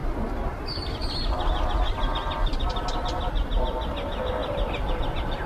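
Small birds chirping and twittering over a steady low rumble. From about a second in, a few short held pitched notes come and go.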